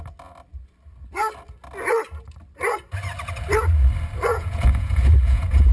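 Rhodesian ridgeback giving about six short barks and yips, spaced roughly half a second to a second apart. From about three seconds in a low, fluctuating rumble builds underneath and becomes the loudest sound.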